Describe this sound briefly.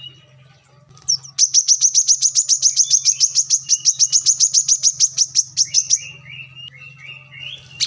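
Male brown-throated sunbird singing: long runs of rapid, evenly repeated high chirps, broken by short pauses and by a few lower twittering phrases.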